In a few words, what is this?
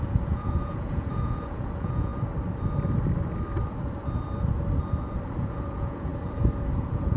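reversing beeper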